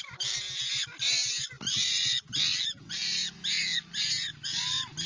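A young primate shrieking in repeated harsh bursts, about two a second, over a motorcycle engine running at idle.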